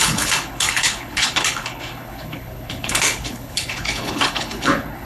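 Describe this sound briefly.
Puppies scrambling and wrestling on and around a round wooden wobble board: irregular knocks and clatters of the board tipping and of claws scrabbling on it, with a few brief puppy noises.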